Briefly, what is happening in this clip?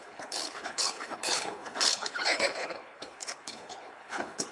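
Small ratchet wrench clicking in short irregular runs as nuts are tightened on steel standoffs in a welding fixture.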